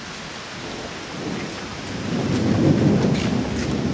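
A low, deep rumble over a steady hiss, swelling to its loudest about three seconds in, with a few faint clicks near the end.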